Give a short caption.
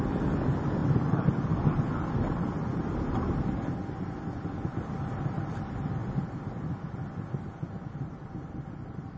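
Steady rumble and rushing noise of the space shuttle Atlantis climbing under rocket power, fading gradually as it climbs toward solid rocket booster separation.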